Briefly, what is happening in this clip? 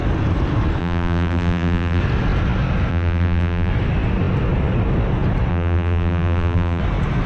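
Steady road and engine noise heard from a moving motorbike in city traffic: a constant low rumble with no breaks.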